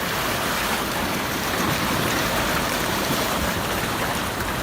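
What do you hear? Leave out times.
Steady seaside ambience of wind and gently washing sea: an even hiss with a low rumble underneath.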